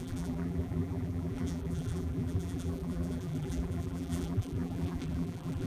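Felt-tip marker writing on a sheet of flip-chart paper pinned to a wall, in short irregular strokes, over a low steady hum.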